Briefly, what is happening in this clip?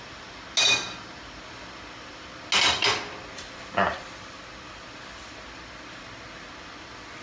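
Stainless steel skillet knocking and rattling against a gas stove's metal grate as it is lifted, tilted to swirl the oil and set back down. The knocks come singly and in short clusters, a few with a brief metallic ring.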